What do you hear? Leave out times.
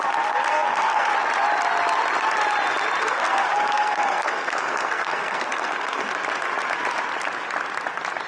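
Large crowd applauding.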